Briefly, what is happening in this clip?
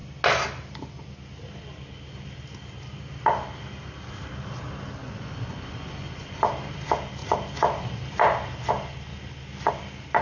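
Cleaver slicing ginger into thin strips on a round wooden chopping board: sharp knocks of the blade through the ginger onto the wood.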